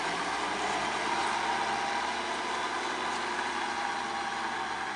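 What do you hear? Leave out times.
Kubota M6040 tractor's four-cylinder diesel engine running under load while it drives a rotary tiller through the soil.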